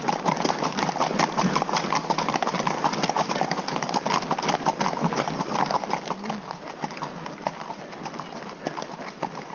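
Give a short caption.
Haflinger horses walking in a group, their hooves clip-clopping in a dense, irregular patter on a forest track, heard from the saddle.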